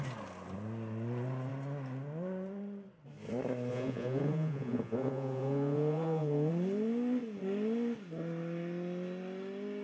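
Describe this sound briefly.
Rally car engines at full throttle, climbing in pitch through upshifts and dropping back as the cars pass, in a run of short cuts; the first is a Porsche 911 GT3's flat-six.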